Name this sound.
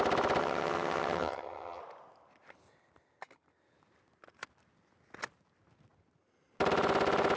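machine pistol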